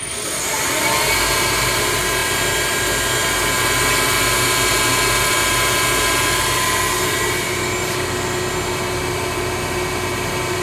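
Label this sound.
mill spindle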